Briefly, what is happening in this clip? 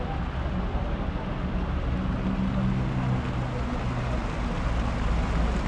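Fountain jets splashing steadily into a stone pool, with a crowd's voices chattering in the background.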